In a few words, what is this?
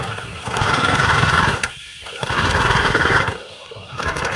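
passing traffic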